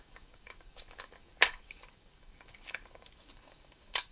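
A screwdriver prying the small plastic wheels off a cordless vacuum's floor brush head: light plastic clicks and scrapes, with a sharper snap about one and a half seconds in and another near the end.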